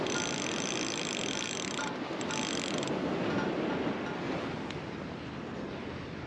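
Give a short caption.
Ocean surf washing on the shore, with wind buffeting the microphone.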